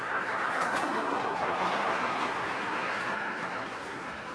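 Covered hopper cars of a freight train rolling past on the rails: a steady rush of wheel-on-rail noise that swells about two seconds in and eases off toward the end, with a few faint clicks.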